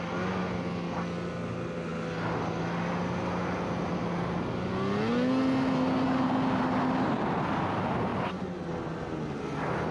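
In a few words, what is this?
snowmobile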